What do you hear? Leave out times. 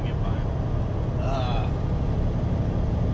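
Steady low rumble of a semi truck's engine and road noise heard inside the cab while driving, with a few short voice sounds over it.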